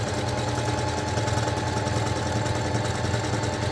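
Electric sewing machine running steadily at speed, its needle going in a fast, even rhythm while it sews a wide, very short zigzag stitch.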